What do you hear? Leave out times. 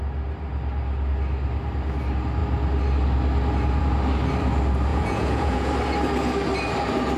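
Diesel freight locomotives running close by, a deep engine rumble that grows steadily louder.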